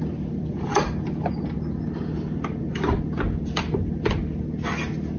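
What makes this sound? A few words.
kitchen handling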